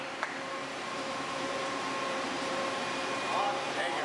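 Steady whirring hiss of machine-shop machinery or ventilation with a faint steady hum, a single sharp click about half a second in, and a brief voice near the end.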